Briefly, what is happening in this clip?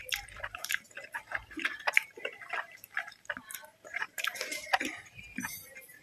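A person eating instant noodles, sucking the strands in and chewing: a scatter of faint, short wet mouth clicks and smacks.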